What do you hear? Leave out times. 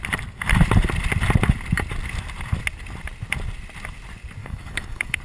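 Trek Remedy 8 full-suspension mountain bike ridden fast down a dirt trail.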